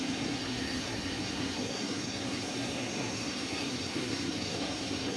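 Backhoe loader's diesel engine running steadily at close range: a loud, even drone with a steady hum and no change in pitch.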